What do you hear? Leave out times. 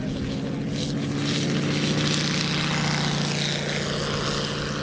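Moki 250 radial engine and three-blade scale propeller of a large radio-controlled F4F Wildcat model running at take-off power.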